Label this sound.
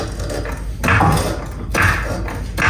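coilover strut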